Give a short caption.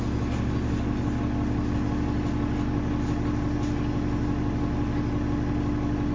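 Cummins ISL 8.9 L turbocharged inline-six diesel in a 2005 New Flyer D40LF bus running steadily.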